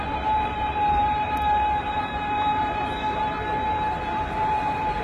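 A single steady high tone, held flat for about five seconds, over a dense background din and low rumble.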